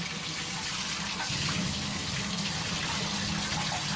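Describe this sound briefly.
Water running into a bathtub from the tap while a wet dog is washed in it.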